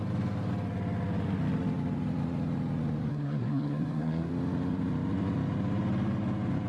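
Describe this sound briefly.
Aktiv Panther snowmobile engine running under way, close up from the handlebars.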